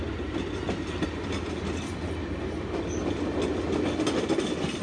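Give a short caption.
Amtrak passenger train rolling past a station platform.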